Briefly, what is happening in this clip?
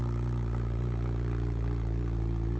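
Honda CBR1000RR SC77's inline-four engine idling steadily through an Akrapovič exhaust system.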